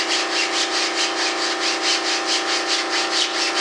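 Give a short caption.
Electric belt sander running with a steady motor hum while wood is pressed against the belt, making a dense, fast rasping.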